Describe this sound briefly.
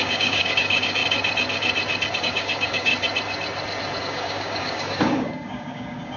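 Metal lathe running with its cutting tool taking a light cut on the outside of a Snider Enfield rifle barrel's flared, damaged muzzle: a steady hum with a fast, even chatter from the cut.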